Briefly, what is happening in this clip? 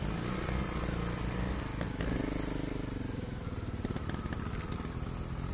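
Trials motorcycle engine being ridden at low speed over a rough forest trail, its revs rising and falling with the throttle.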